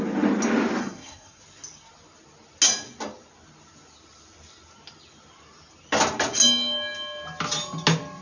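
Mustard oil pouring and glugging out of a plastic bottle into an empty metal kadai for about a second near the start. Later a single sharp metal clink, and near the end a cluster of clinks with ringing tones.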